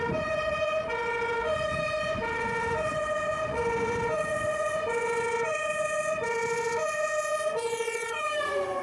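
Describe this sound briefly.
Fire engine's two-tone siren alternating high and low.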